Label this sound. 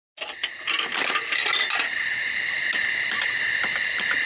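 bicycle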